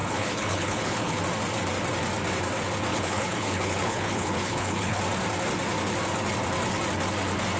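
Loud, steady din of a packed street crowd, with a steady low hum underneath.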